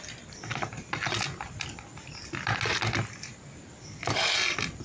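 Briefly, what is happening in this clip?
Fingers mixing rice and dal on a steel plate: irregular bursts of squishing and scraping clicks.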